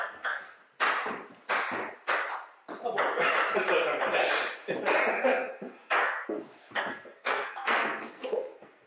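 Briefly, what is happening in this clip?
Table tennis rallies: the ball clicks off the bats and bounces on the table in quick series, with short pauses between points.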